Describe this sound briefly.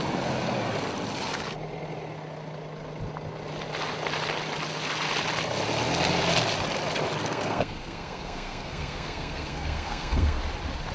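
Mercedes-Benz GLK SUV driving off-road.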